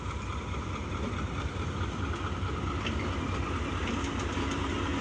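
Pakistan Railways AGE-30 diesel-electric locomotive's engine running with a deep, steady rumble as it pulls the train out at departure, growing slightly louder as it passes.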